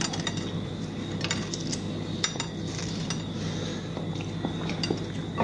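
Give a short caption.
Small clicks and crackles of eggshell breaking as hot hard-boiled eggs are peeled by hand.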